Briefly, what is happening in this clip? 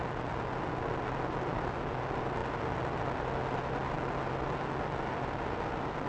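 Car cabin noise picked up by a dashcam: a steady low engine hum under loud, constant road noise.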